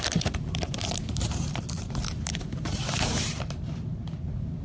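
Clear plastic card sleeves crinkling and rustling as they are handled, with a sharp knock at the start and scattered clicks, dying away after about three and a half seconds.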